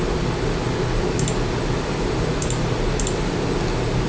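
A computer mouse clicking a few times, faint and sharp, over quiet room tone.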